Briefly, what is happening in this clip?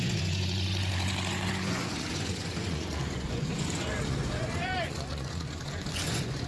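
Two vintage hot rods launching off a flag start and accelerating away down the drag strip, their engines revving up in pitch again and again through the gears, with crowd voices around. Later a hot rod engine runs loud and low close by.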